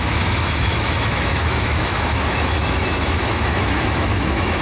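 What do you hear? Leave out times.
Freight train's wagons rolling past close by.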